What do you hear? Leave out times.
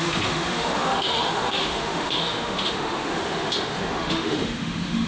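Restaurant wok cooking.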